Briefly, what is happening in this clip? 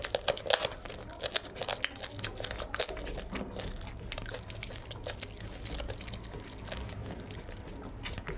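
Close-miked eating sounds: chewing and biting of pork belly curry and rice, with many wet mouth clicks and smacks. Fingers squish and mix curry-soaked rice on the metal tray between mouthfuls.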